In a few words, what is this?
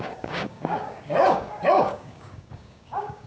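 dog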